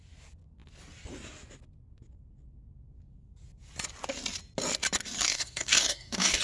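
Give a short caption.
Old basement window's wire-mesh screen and frame being worked loose by hand: a few faint scrapes, a near-quiet pause.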